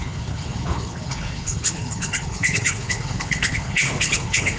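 A run of short, sharp, irregular clicks that grow denser about two and a half seconds in, over a low steady rumble.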